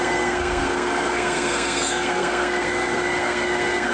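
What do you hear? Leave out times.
Tormach Personal Surface Grinder running: a steady hum from the spinning wheel.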